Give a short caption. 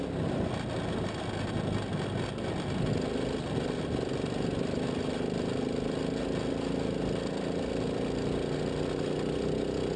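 A racing Stoxkart's engine heard from inside the cockpit, holding a steady, hard-working note along the straights and dropping away into a rougher sound through each bend.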